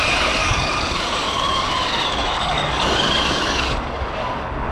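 Electric motor of an Arrma Big Rock 3S RC monster truck whining under throttle, the pitch rising and falling with the throttle, cutting off about four seconds in.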